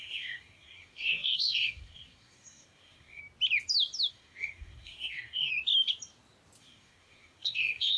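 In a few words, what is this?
bird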